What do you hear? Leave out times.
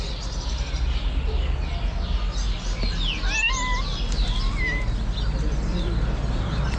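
Small birds chirping again and again over a low steady rumble.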